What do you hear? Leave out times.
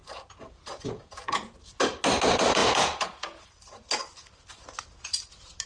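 Scattered knocks and taps of metal on the steel body shell.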